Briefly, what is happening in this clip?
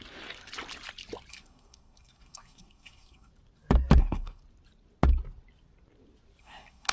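Splashing and dripping river water as a small perch is drawn in at the water's edge and scooped into a landing net.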